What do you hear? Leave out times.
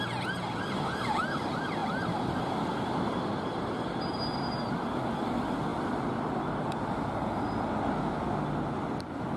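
Police car siren passing over road traffic: one slow wail rising and falling.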